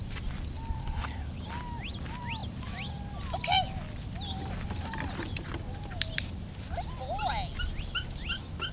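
A dog whining in repeated short, high calls, about two a second, which come quicker near the end. A single sharp click sounds about six seconds in.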